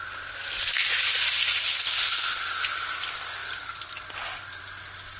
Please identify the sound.
water sea spray E03
A hose spray nozzle spraying while passing the mic. Can be used as sweetener for sea spray hitting the deck of a ship.
hose, sea-spray